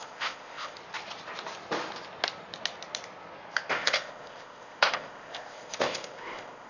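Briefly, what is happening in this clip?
Hands handling plastic parts on a lawn-mower engine: a series of sharp clicks and light knocks as the oil-fill cap comes off and a plastic oil bottle is picked up and tipped toward the fill opening.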